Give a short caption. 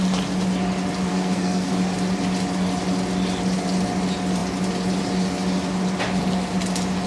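Swordfish steaks sizzling as they sear in hot clarified butter in a cast iron pan, over a steady low hum.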